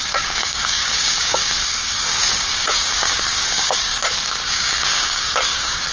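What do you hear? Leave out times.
A steel ladle clinks and rings against a steel pot a few times.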